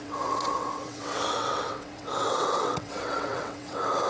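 A person breathing in and out close to the microphone, about one breath a second, over a steady faint hum.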